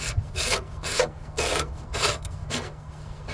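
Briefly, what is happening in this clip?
Dando Terrier drilling rig: scattered clanks and knocks of steel rods and sample tubes being handled.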